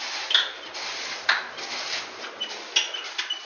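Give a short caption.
Steel shovel scraping and clinking against a concrete slab while spreading damp sand-cement mortar.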